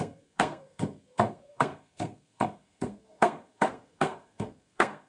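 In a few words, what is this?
cleaver chopping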